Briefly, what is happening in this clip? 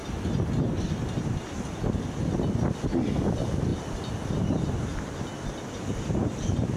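Outdoor ambience picked up by a walked handheld camera.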